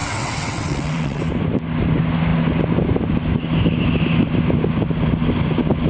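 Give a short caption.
Heavy truck engine running steadily, a low drone.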